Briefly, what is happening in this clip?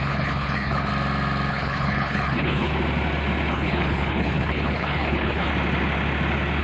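Tractor engine running hard while towing a jeep stuck in mud.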